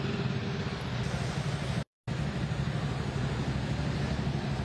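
Steady rumble and noisy wash of street traffic moving through a flooded road. It breaks off for a moment about two seconds in, then carries on.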